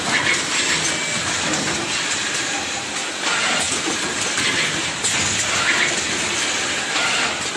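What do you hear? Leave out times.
Automatic wire-harness connector housing assembly machine running: quick, irregular mechanical clicks and clacks from its moving heads over a steady hiss.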